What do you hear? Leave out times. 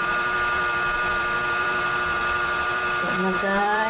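Steady electrical hum with a high whine and several steady tones.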